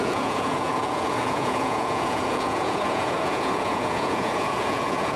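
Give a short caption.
Large gas torch flame blasting steadily against stacked copper pots as they are heated, a loud even rushing noise.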